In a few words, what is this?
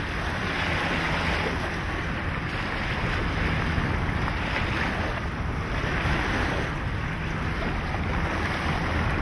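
waves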